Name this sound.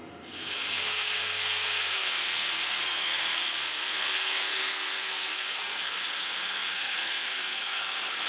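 jigsaw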